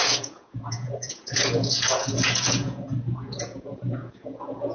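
Foil wrapper of a trading-card pack crinkling as it is torn open, in a few crackly bursts, followed by small clicks and rustles of the cards being handled.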